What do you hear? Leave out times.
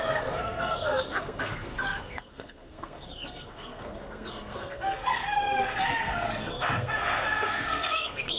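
Flock of chickens clucking and calling throughout.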